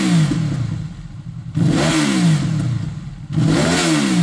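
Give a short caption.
Honda VFR800X Crossrunner's V4 engine revved in quick repeated throttle blips, each rising sharply and falling back toward idle, through a Dominator ST slip-on silencer.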